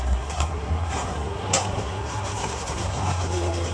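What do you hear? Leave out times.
A cloth pad rubbing across a hazed plastic headlight lens as it is polished with restorer, over a low steady rumble.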